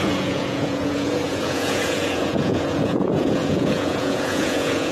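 Car driving over a road covered in hailstones, heard from inside the cabin: a steady mix of engine and tyre noise.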